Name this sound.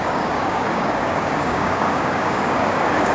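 road traffic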